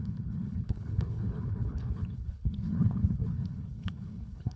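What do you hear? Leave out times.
Underwater sound picked up by a camera held below the surface.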